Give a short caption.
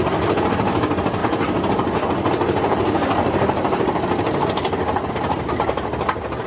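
Big Thunder Mountain Railroad's mine-train roller coaster running along its steel track, a steady rumble and rattle with many quick clacks of the wheels over the rails.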